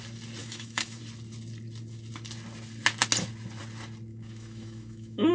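Bubble-wrap packaging crinkling and clicking as bottles are handled out of a cardboard box, with a sharp click about a second in and a quick cluster of clicks around three seconds in. Near the end, a short hummed "mm" that rises and falls in pitch.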